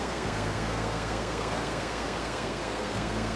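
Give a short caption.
Hot air balloon's propane burner firing: a loud, steady rushing hiss, with a low hum beneath it.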